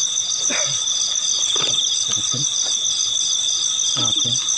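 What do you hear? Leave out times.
Night insects, crickets or katydids, calling together in several high pitches. One call is steady and the others pulse rapidly and evenly without a break. A few faint, brief low sounds come through now and then.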